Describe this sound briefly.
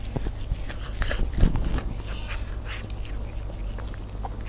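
A cat gnawing and crunching on a chewing stick close to the microphone.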